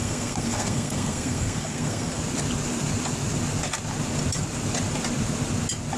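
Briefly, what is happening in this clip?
Spatula clicking and scraping against a nonstick frying pan as small pancakes are lifted out, in scattered sharp knocks over a steady low hum.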